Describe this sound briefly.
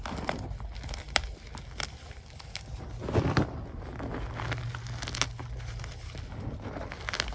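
Hands squeezing and crushing a heap of crumbled gym chalk blocks.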